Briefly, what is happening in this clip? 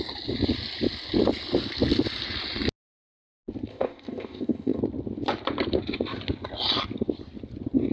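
Wet netting being shaken out and small fish flapping and slapping as a fish trap's catch is emptied into a plastic crate, with water splashing and dripping. The sound is irregular.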